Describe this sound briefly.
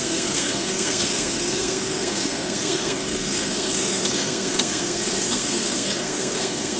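Fried rice sizzling in a wok while a metal spatula stirs and scrapes it.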